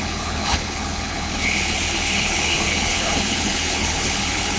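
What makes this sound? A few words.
steam locomotive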